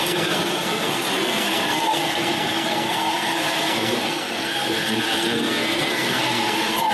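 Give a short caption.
Electric motors of a radio-controlled scale Liebherr 634 crawler loader whining, rising and falling in pitch several times as it drives and works its bucket in soil.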